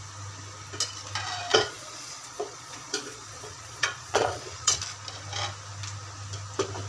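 A metal spoon scooping blanched cauliflower out of hot water in a metal pan, clinking and scraping against the pan's side about nine times at an uneven pace. A steady low hum runs underneath.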